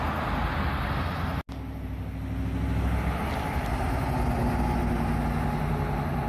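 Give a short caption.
Road vehicle engines running close by.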